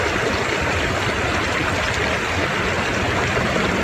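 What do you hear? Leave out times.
Steady rush of river water running over rocks, with a few faint clicks of footsteps on the stones.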